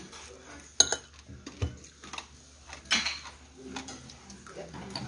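Metal spoon clinking and scraping against ceramic side-dish bowls on a table: a few separate light clinks, the loudest about three seconds in.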